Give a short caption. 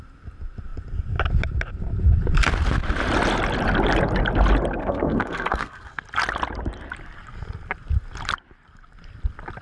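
Lake water splashing and slapping against a GoPro camera at the water surface.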